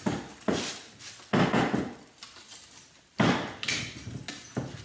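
Hand snips cutting through the metal of a scrap fan motor: a few sharp snips and metallic clanks with quiet gaps between, the loudest about one and a half and three and a half seconds in.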